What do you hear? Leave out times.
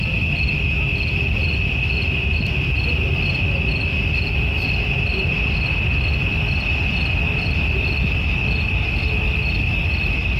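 A steady chorus of night crickets: a continuous high trill with a faint quick pulsing above it, over a low steady rumble.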